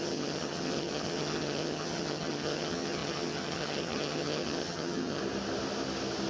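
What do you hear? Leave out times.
MQ-9 Reaper's turboprop engine running steadily with a whine and propeller drone.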